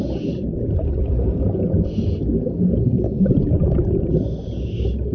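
Underwater breathing through a scuba regulator: three short hisses of drawn-in air over a continuous low underwater rumble.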